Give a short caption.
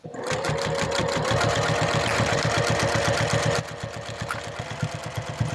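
Sewing machine stitching binding down in the ditch, run in several short stretches that stop and start again. Each run is a fast, even ticking of stitches over a steady motor hum.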